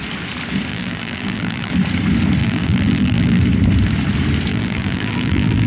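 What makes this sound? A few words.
rain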